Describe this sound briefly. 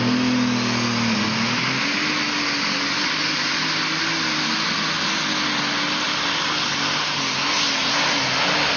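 International Harvester super/pro stock pulling tractor's turbocharged engine running at full throttle as it pulls the sled down the track.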